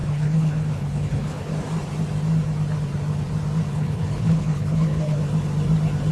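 Ferrari LaFerrari's V12 engine running at low, steady revs as the car rolls slowly past, a low, even drone that holds one pitch.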